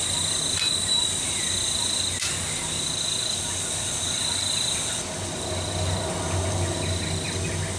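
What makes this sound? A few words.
cricket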